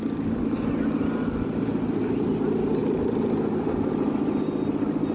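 Guangan, the humming bow strung across the top of a Balinese bebean kite, droning steadily in the wind with a fast, fluttering buzz.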